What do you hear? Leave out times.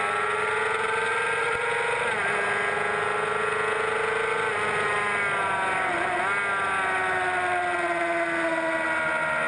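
A 2006 Yamaha R6's 600 cc inline-four engine at full track speed, with its pitch climbing under throttle and dropping back at each upshift.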